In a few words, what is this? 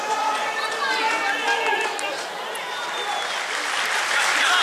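shouting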